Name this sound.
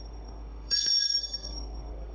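bell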